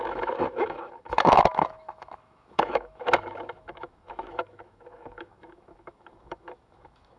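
Clothing and gear rustling and knocking against a body-worn camera as the wearer moves, loudest in one burst near one and a half seconds in, followed by a string of short sharp clicks and taps that thin out.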